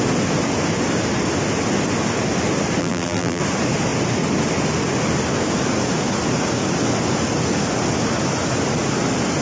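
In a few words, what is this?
running water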